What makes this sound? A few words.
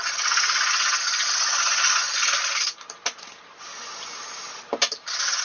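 brush scrubbing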